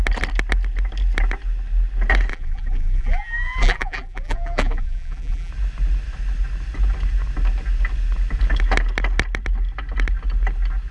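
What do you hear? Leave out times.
A small snowplow vehicle's engine running as its plow blade pushes and scrapes through snow, with frequent knocks and rattles from the plow rig.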